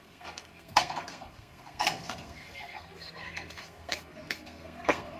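A few sharp knocks and clinks from roof-tying work, as steel wire is pulled and tied around the edge of a corrugated metal roof. The loudest comes about a second in, and the others are spread out singly over the following seconds.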